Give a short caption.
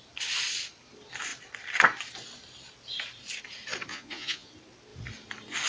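Printed paper cards rustling and sliding against each other as they are picked up and laid onto a pile by hand, in short irregular scrapes.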